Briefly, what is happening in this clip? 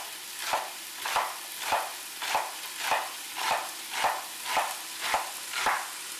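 Chef's knife chopping celery on a wooden cutting board.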